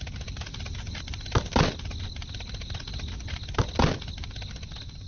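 Sharp knocks in two close pairs, about two seconds apart, over a steady hiss.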